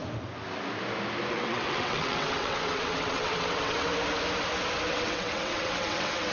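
Small-block V8 of a 4x4 pulling truck running hard at high revs under load as it drags the weight sled. The engine comes in loud about a second in and holds a steady pitch that sags slightly near the end.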